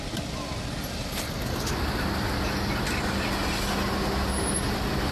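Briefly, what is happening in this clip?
Low, steady rumble of street traffic and idling cars, heard through the car's open window.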